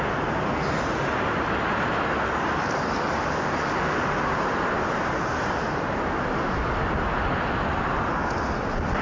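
Steady hum of distant city traffic: an even, continuous rush of road noise with no distinct events.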